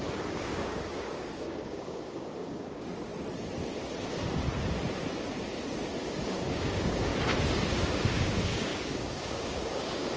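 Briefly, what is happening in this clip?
Ocean surf breaking and washing up a sandy beach.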